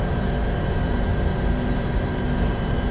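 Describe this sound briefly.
Steady hum of a Singapore MRT train standing at a station, its ventilation and onboard equipment running, with a few faint steady tones over an even rushing noise.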